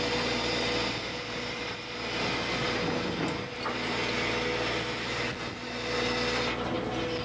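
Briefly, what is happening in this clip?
Trawl chains and gear clattering over a trawler's steel stern as the net is shot away, a dense metallic rattle over a steady mechanical whine.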